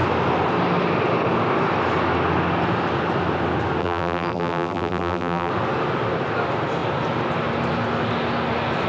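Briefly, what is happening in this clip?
Jet airliner engines running: a steady, even noise with faint held humming tones, swelling slightly and easing again without any sharp change.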